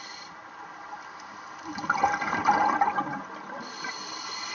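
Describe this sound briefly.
Underwater sound of a scuba diver breathing through a regulator.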